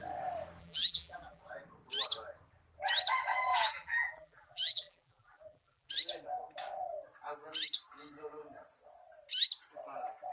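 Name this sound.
songbird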